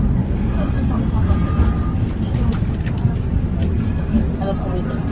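Steady low rumble of a T1 tram running along the street, heard from inside the passenger car.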